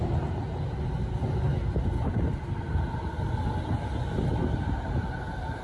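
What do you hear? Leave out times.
Electric commuter train moving slowly through the platform.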